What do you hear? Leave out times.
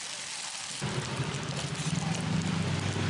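Egg batter frying in a hot multi-cup metal mould pan, a steady sizzling hiss.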